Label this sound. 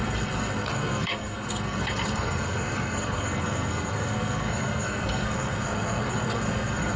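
oil filter wrench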